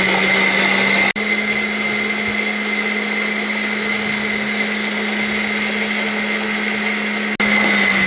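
Electric spice grinder running steadily, its motor humming with a high whine as it grinds whole garam masala spices into powder. The sound cuts out for an instant twice, about a second in and near the end.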